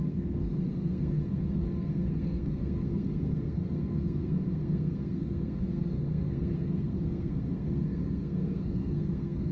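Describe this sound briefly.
Cabin noise inside an Airbus A321-211 taxiing: the steady low rumble of its CFM56 engines and airframe, with a faint steady hum above it.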